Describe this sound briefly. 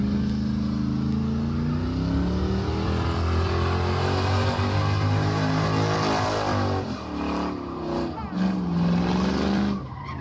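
Lincoln's V8 revving hard during a burnout, its pitch rising and falling again and again, with the tyres screeching as they spin. The engine note drops off briefly a few times between pulls.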